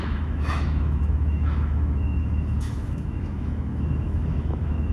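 Marvel Series 8 Mark II band saw running with a steady low hum, with a few light metallic scrapes as parts at its vise and blade guide are handled.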